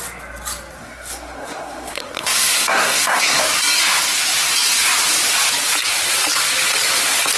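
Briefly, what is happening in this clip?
Cleaver chopping napa cabbage and crab sticks on a wooden cutting board.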